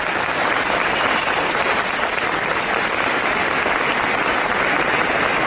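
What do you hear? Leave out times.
Audience applauding, a dense, even clapping that holds steady without a break.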